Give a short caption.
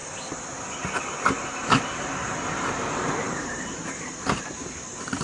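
Hook-knife blade of a Flexcut Carvin'Jack folding carving tool cutting and scraping shavings from a softwood board, heard as scattered sharp clicks and knocks and stretches of scraping.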